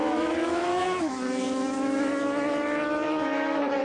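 Honda Fireblade and Kawasaki ZX-10R superbikes' inline-four engines accelerating hard down a drag strip. The engine pitch climbs, drops sharply at an upshift about a second in, then climbs again with another shift near the end.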